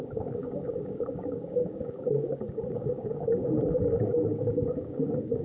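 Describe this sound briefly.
Muffled underwater sound of scuba divers breathing through their regulators: a steady rumbling and gurgling of exhaled bubbles.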